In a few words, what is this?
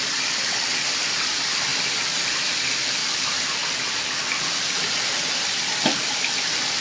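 water tap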